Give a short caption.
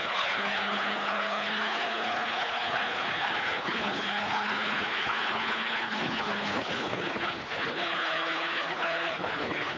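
Renault Clio N3 rally car's 2.0-litre four-cylinder engine heard from inside the cabin at racing speed on a circuit lap. The engine note climbs and drops between corners, with a few brief breaks at the gear changes.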